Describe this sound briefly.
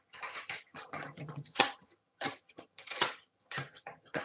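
Packaging of a Panini Prime hockey card box being torn and crinkled open by hand, with cards and inner packs handled: an irregular run of crackles, rips and rustles.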